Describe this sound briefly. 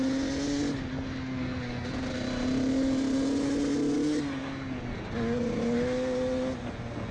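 Dirt bike engine pulling along at speed.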